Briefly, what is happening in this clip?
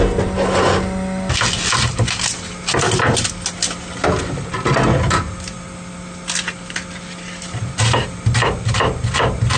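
Kitchen knife cutting vegetables on a wooden cutting board: runs of quick strokes, with a few short pauses.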